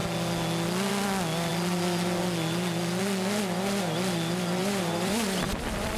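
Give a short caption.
DJI Phantom 2 quadcopter's motors and propellers humming, heard from the GoPro on board, the pitch wavering as the motors change speed.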